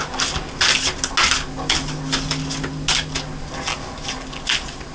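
Tarot cards being shuffled hand over hand: soft, irregular card slaps and clicks, a few a second.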